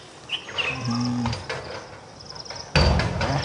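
Crickets chirring steadily in the background, with a short low hum about a second in and a loud, sudden low thump near the end.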